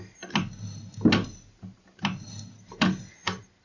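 A slotting tool in a milling machine's quill, worked up and down by hand, shaving a keyway into a cast aluminium hand wheel. It makes a run of short, sharp scraping strokes, roughly two a second and unevenly spaced: the shaper-like noise of light 0.05 mm cuts.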